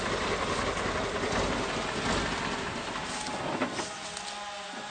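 Diesel dump truck with its tipper body raised, engine running under a loud rattling clatter, with a few sharp knocks about three and a half seconds in. The noise falls away about four seconds in.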